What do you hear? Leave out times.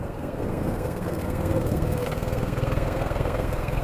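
A go-kart's small engine running loud and steady under the driver while lapping the track, its pitch rising and falling with the throttle.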